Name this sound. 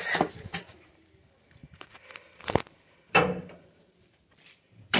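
squeegee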